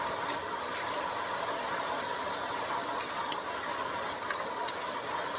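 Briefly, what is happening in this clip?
Dried anchovies sizzling and crackling steadily in hot oil in a wok as they are fried dry, with a faint steady tone beneath.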